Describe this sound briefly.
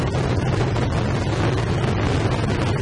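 A pack of motorcycles idling at a standstill, a steady low engine rumble with no revving.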